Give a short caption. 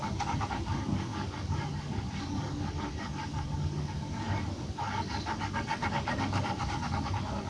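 Graphite pencil scratching on paper in quick, short repeated strokes as fur is hatched in, over a steady low hum.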